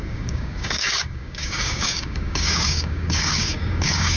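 Steel pointing trowel scraping fresh mortar in the corner joints of Thermalite block work, in about six short scraping strokes, over a low steady hum.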